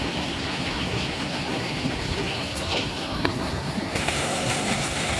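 HMT 4022 tractor's diesel engine running under load as it pulls a loaded sugarcane trolley, with a steady hiss over it.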